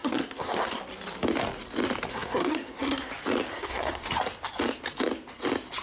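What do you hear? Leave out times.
Thin sheets and cubes of ice bitten and chewed, a rapid run of crisp cracks and crunches one after another.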